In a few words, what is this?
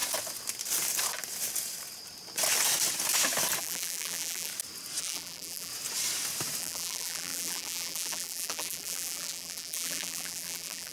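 rustling vegetation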